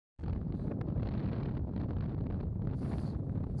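Wind buffeting the microphone: a loud, low rumble that starts abruptly about half a second in and runs on unbroken.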